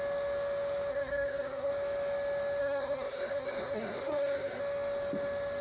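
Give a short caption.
Paint spray gun running steadily with a constant hum while spraying silver paint onto a motorcycle frame.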